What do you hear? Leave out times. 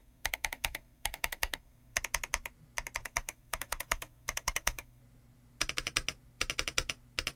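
Typing on a Royal Kludge S98 mechanical keyboard in stock form, with pre-lubed pale green light tactile switches and doubleshot ABS Cherry-profile keycaps.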